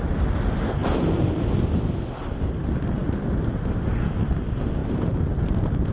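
Steady wind noise from air rushing over the microphone of a paraglider pilot's camera in flight.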